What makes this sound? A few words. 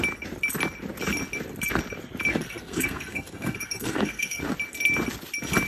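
footsteps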